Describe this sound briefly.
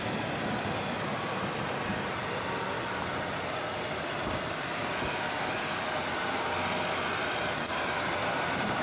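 Land Rover Discovery 4's engine running steadily under load as the vehicle crawls up a steep rocky climb.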